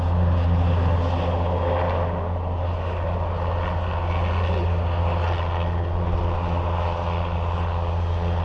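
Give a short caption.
NH90 NFH naval helicopter running on the ground with its twin turboshaft engines and rotors turning as it taxis.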